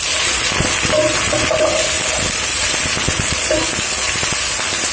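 Chopped onions sizzling in hot oil in a non-stick pan, stirred with a spatula that scrapes and taps against the pan, loudest about one and a half seconds in.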